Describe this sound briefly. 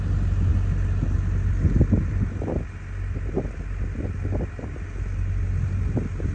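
Steady low engine hum of a vehicle aboard a river cable ferry during the crossing, heard from inside a car, with irregular low thumps throughout.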